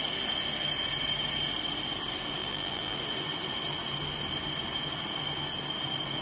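PF A 2900 jumbo-roll paper slitting rewinder running: a steady mechanical noise with a few steady high whines over a low, slightly pulsing hum.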